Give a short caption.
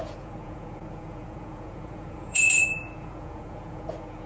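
Small clicks and taps of a utensil and containers handled on a lab bench while powder is weighed out.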